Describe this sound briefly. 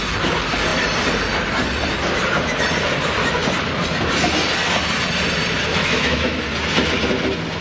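Freight train of covered hopper cars rolling past, wheels clicking over the rail joints in a steady rumble.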